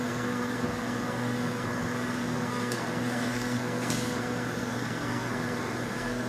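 Steady electrical hum over a faint hiss, with two faint short crackles about two and a half and three and a half seconds in: the chip bag rustling as the cat noses inside it.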